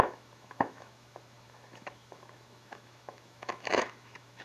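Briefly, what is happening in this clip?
A cardboard phone box being handled and pried open.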